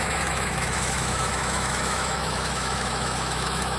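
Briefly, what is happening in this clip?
Nanning TAGRM 4LZ-1.0A small crawler wheat harvester's engine and threshing machinery running steadily at an even pitch as it cuts standing wheat.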